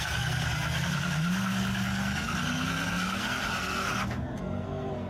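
Red Chevy II Nova drag car's engine being started: a high whine and hiss over a low engine sound that rises in pitch. The whine and hiss cut off abruptly about four seconds in, leaving the lower engine sound.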